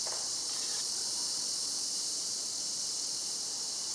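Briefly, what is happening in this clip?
Steady, high-pitched insect chorus, with a few scattered low thumps.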